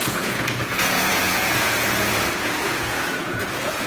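Industrial sewing machinery running steadily in a shoe-sewing workshop, a continuous mechanical whir with a low hum, with a few sharp clicks in the first second.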